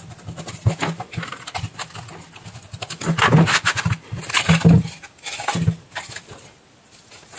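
Clicks, scrapes and rattles of a plastic hair dryer housing being pried apart with a screwdriver and its fan, motor and heating element assembly pulled out. The loudest scraping and knocking comes in two short spells about halfway through.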